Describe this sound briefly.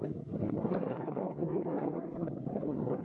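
Wind buffeting the microphone.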